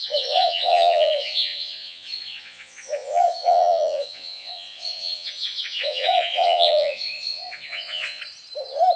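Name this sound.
birds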